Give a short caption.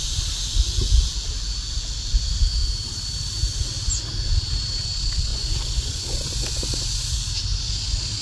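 Steady chorus of insects in the field.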